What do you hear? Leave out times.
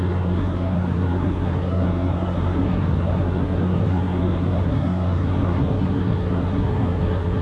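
A Van's RV-12's Rotax 912 four-cylinder engine and propeller droning steadily in flight, heard inside the cockpit.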